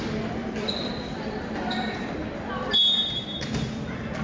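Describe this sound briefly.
Indoor volleyball game sounds in a large gym: a volleyball bounced on the hardwood floor several times, short shoe squeaks, and voices.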